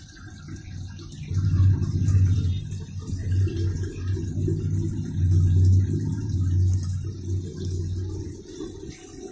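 Washing machine running with water rushing through it, over a low steady hum that swells about one and a half seconds in and eases off near the end.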